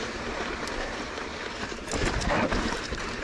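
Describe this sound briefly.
Mountain bike descending rough downhill trail: steady rushing tyre noise, broken by frequent irregular clatters and knocks as the bike hits rocks and bumps.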